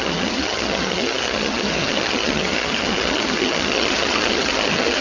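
Shallow stream running over a stony bed at the stepping stones: a steady rush of flowing water.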